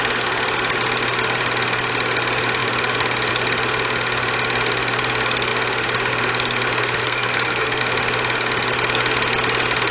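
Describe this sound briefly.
Cine projector running: a steady mechanical hum and whir.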